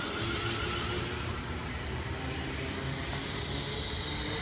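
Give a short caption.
Class 350 Siemens Desiro electric multiple unit running past close by, its traction motors whining in several high, shifting tones over the rumble of wheels on rail.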